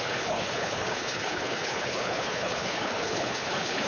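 Steady rushing noise of a gas-fired glory hole (reheating furnace) burning while a glass piece on a blowpipe is reheated in it, with a few faint ticks.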